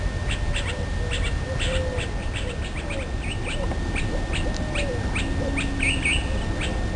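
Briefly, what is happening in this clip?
Wild birds calling outdoors at sunrise.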